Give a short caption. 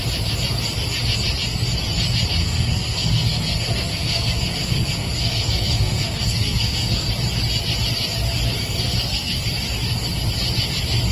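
A chorus of night insects chirring steadily in fast, even pulses, with a faint low hum underneath.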